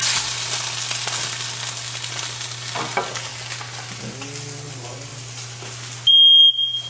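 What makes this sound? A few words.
smoke alarm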